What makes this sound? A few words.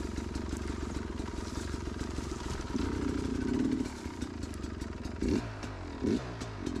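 dirt bike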